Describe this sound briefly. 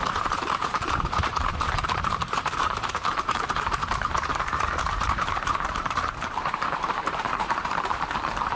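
Horses' hooves clip-clopping on hard ground in a fast, continuous patter of many overlapping hoofbeats from a group of riders.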